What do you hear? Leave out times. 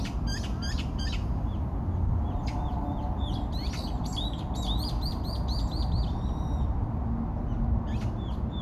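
Small birds chirping outdoors: short high calls scattered throughout.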